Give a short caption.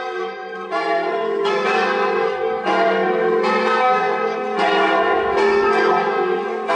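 Church bells pealing.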